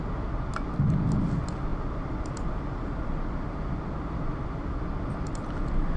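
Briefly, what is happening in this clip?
Scattered faint clicks of a computer mouse and keyboard, in ones and small clusters.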